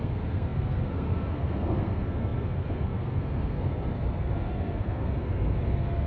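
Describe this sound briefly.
Steady low rumble of a post-Panamax bulk coal carrier passing close by, mixed with wind on the microphone.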